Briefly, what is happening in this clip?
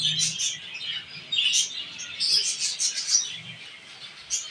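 A colony of zebra finches chirping and calling, many short calls overlapping without a break.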